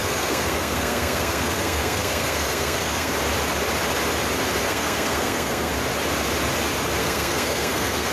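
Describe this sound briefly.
Heavy downpour: rain falling in a steady, unbroken hiss, with water pouring off a roof edge and splashing onto glazed earthenware jars and brick paving below.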